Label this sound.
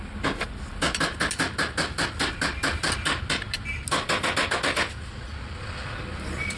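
ratchet wrench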